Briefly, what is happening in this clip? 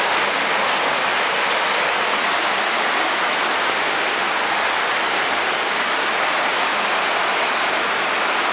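Steady rush of splashing water.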